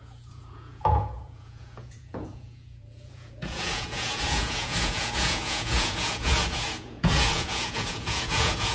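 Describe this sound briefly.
Stiff-bristled scrub brush scrubbing a boat's textured non-skid deck in rapid back-and-forth strokes, working adhesive remover into spray-adhesive residue.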